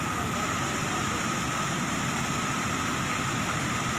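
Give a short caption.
Fast water pouring over rocks and churning into white foam, a loud, steady rush.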